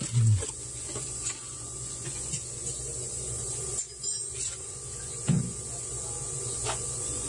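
A styrofoam cover panel is worked loose and pulled off a refrigerator's freezer wall, giving a few scattered scrapes and knocks over a steady hiss.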